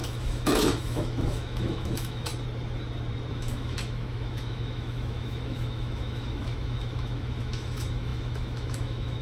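Steady low electrical or mechanical hum. About half a second in there is a short, sharp crackle as a small seasoning packet is torn open, followed by a few faint ticks and rustles as the garlic herb blend is shaken into a bowl.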